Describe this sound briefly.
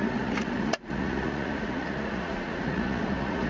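Steady car engine and road noise heard from inside the cabin as the car creeps forward in a queue.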